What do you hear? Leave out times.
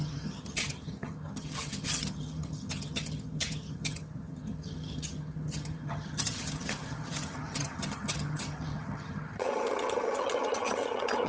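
Tap water running into a stainless-steel sink in two spells.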